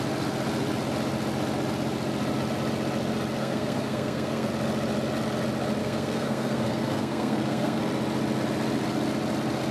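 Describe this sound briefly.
The 120 hp Perkins 5.8-litre six-cylinder diesel engine of a homemade tracked bog ditcher running steadily at an even pitch.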